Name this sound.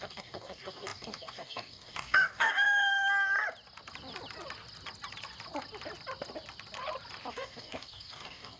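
rooster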